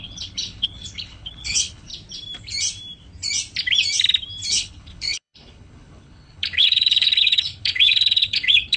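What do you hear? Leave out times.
Female ashy tailorbird (prenjak kepala merah) calling: bouts of rapid, sharp, high chattering notes broken by short pauses, a call used to lure other birds.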